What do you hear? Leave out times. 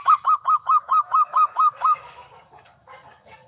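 Zebra dove (local perkutut) singing.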